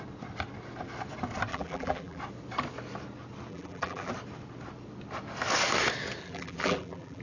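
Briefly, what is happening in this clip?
VHS cassettes and a cardboard sleeve being handled: scattered plastic clicks and taps with light rubbing.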